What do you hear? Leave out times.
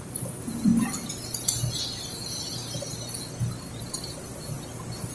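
A few soft knocks and clicks of parts and tape being handled on a concrete floor, over a steady low hum and a high, continuous chirring of insects.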